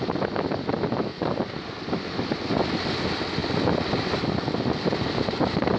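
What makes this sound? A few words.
vehicle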